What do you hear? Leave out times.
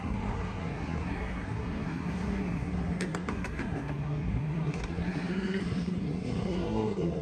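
BMW engines and exhausts running as the cars drive off together.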